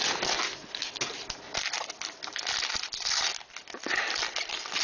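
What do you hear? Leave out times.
Foil trading-card pack wrapper crinkling in a series of sharp, irregular bursts as it is opened and handled.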